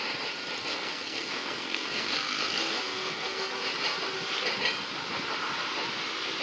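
Freight train running in the distance: a steady drone of locomotive engine and wheels on the rails.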